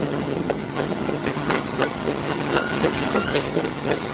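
Napa Valley Wine Train passenger cars rolling along the track: wheels clicking and the cars rattling with irregular knocks, with brief high squeaks now and then.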